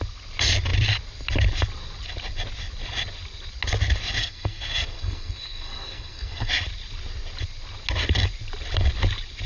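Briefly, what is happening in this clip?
Double-bladed aluminium paddle dipping and splashing as an Itiwit inflatable kayak is paddled, with irregular sharp clicks and knocks over a low rumble.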